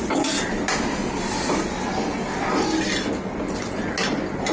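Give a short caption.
A steel ladle and a steel bowl clinking against a stainless steel pan as buttermilk is poured in and stirred.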